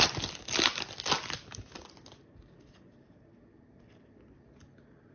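Foil wrapper of a hockey card pack being torn open and crinkled by hand, a dense crackling that stops a little over one and a half seconds in.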